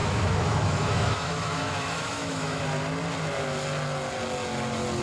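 Mud bog truck's engine running at high revs as it churns through a mud pit. The drone holds steady, its pitch stepping up and down a little every second or so.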